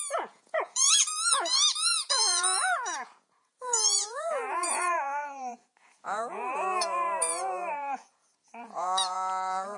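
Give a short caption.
A husky singing: a fast run of high-pitched squeaky yelps and whines, going over into wavering, gliding howls in the later part.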